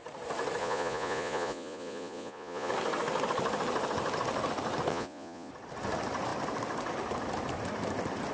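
Gauge 1 live-steam model locomotive running, a rapid steady hiss and chatter of steam exhaust that drops out briefly three times.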